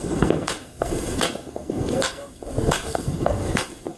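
Multi-shot consumer firework firing a string of sharp pops, about one every three-quarters of a second, six in all.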